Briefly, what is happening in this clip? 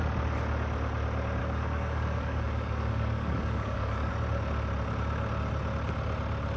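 John Deere 5093E tractor's four-cylinder diesel engine running steadily.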